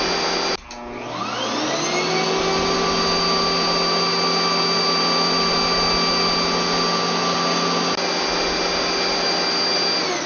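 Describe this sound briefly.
12-amp upright vacuum cleaner motor spinning up with a rising whine and running steadily, powered through a 24-volt power inverter that shows about 1300 watts of load.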